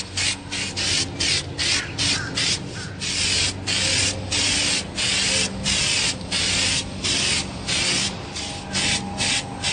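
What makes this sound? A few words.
spray can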